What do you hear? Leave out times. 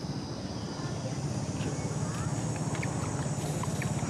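Steady outdoor background: an even high-pitched drone and a low hum.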